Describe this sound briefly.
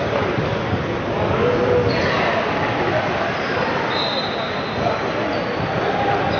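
Basketball being bounced on a hardwood gym court, with short high sneaker squeaks several times over steady crowd chatter.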